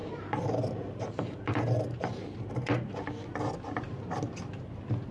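Large scissors cutting non-woven fabric into thin strips: a run of sharp, irregular snips as the blades close through the cloth, the loudest about two and a half seconds in.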